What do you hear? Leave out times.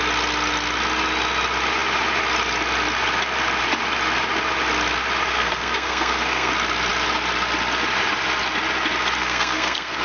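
Heavy diesel machinery running steadily: a ten-wheel dump truck tipping its raised bed and an excavator working beside it.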